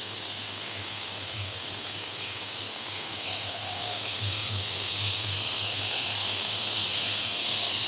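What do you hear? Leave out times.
Forest insect chorus.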